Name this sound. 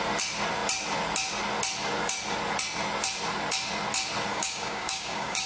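hammer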